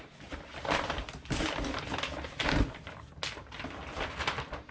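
White plastic shopping bag crinkling and rustling as it is handled and pulled out of a cardboard box, in irregular bursts.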